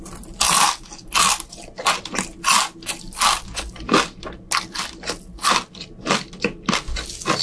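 Chewing of crispy fried KFC chicken skin: a steady run of crunches, two or three a second.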